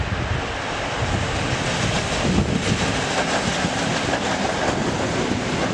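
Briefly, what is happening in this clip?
EN57 electric multiple unit running past at speed.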